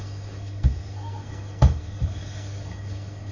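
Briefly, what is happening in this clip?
Wooden rolling pin rolled over yeast dough on a floured marble countertop.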